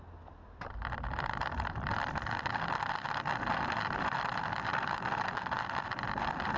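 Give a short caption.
Longboard wheels rolling over asphalt, heard through a GoPro Hero 3 mounted on the deck: a loud, steady rattling rumble full of fine crackle from the road surface.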